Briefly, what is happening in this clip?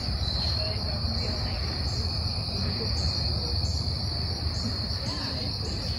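Evening insect chorus.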